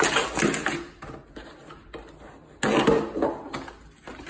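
Thin clear plastic of a rotisserie chicken clamshell container crackling and clicking as the label band is pulled off and the lid is pried open. A louder, sudden crackle comes about three seconds in as the lid comes free.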